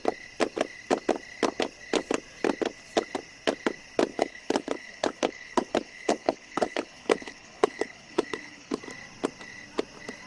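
Night insects calling: a steady high-pitched trill under a regular clicking call, about three or four clicks a second, that thins out near the end.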